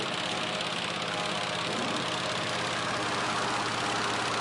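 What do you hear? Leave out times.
Harley-Davidson V-twin engine running on a propeller test stand, driving a spinning propeller.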